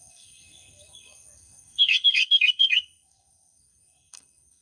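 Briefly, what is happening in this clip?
Sooty-headed bulbul calling.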